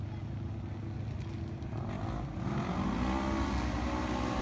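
Several side-by-side UTV race engines running together, then revving harder and rising in pitch about two and a half seconds in as the pack accelerates.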